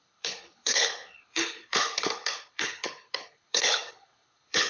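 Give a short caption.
Steel spoon stirring curd and aloe vera gel in a bowl, knocking against the bowl's sides in a run of quick, uneven taps.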